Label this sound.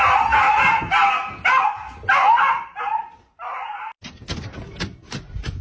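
dog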